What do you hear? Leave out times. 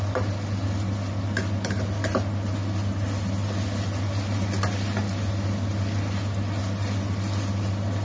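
Stir-frying in a nonstick wok over a steady low hum, with a spatula giving a few scattered taps and scrapes against the pan as the kangkong and luncheon meat are tossed.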